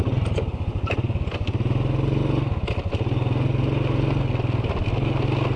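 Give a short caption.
Small motor scooter engine idling with a few light clicks.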